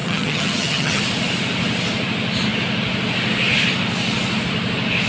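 Steady machine running in the background: a low, even hum with a hiss above it.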